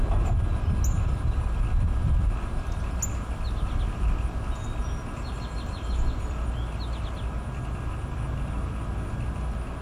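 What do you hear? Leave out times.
Outdoor ambience: a steady low rumble, with short high bird chirps and quick trilled calls scattered through it.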